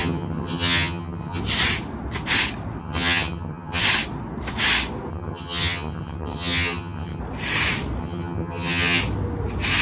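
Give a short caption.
Hard-bristle push broom sweeping dirt and debris across concrete paving stones.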